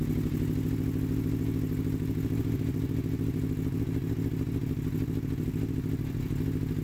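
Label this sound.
motorcycle engine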